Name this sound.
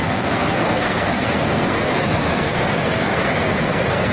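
river rapids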